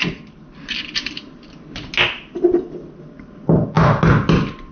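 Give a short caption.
A run of separate taps, knocks and clatter as eggs are rapped and cracked against a small ceramic bowl and the shells and kitchen items are handled.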